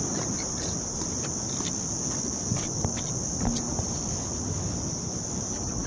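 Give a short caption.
A steady high-pitched insect drone over a rumble of wind and sea noise on the microphone.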